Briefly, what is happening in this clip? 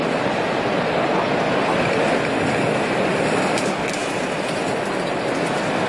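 Duck searing skin-side down in a hot frying pan: a steady sizzle of rendering fat, with a couple of light clicks of utensils on the pan late on.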